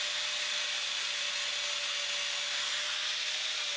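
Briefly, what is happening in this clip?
Light handling clicks.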